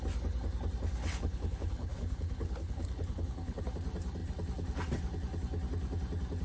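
Small homemade two-piston Stirling heat engine running on its leftover heat with the torch taken away, its flywheel spinning and the pistons and linkage clattering in a fast, even rhythm as it coasts down.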